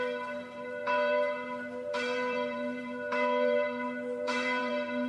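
Church bell tolling, six strikes a little over a second apart, each ringing on into the next.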